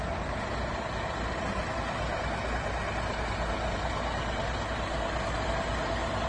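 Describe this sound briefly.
Diesel semi tractor engine running under load as it slowly pulls a manufactured home section, a deep rumble that grows louder as the truck comes closer, with a steady high whine in the later part.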